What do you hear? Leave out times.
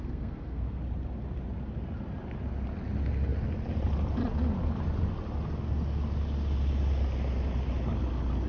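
Wind buffeting the microphone.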